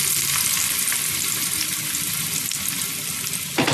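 Sliced onions sizzling and crackling in hot oil in a frying pan, the sizzle slowly getting a little quieter. A single short, loud knock comes just before the end.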